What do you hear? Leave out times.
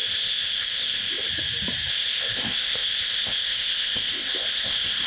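Steady high chorus of insects droning in the background.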